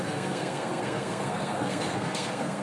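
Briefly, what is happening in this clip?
Tractor-driven eucalyptus debarking machine running, a loud steady clatter of poles rattling and tumbling inside the machine as their bark is stripped, with the tractor engine underneath.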